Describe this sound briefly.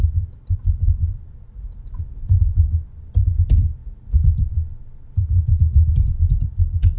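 Typing on a computer keyboard in irregular bursts of keystrokes with short pauses, and a few louder single key strikes.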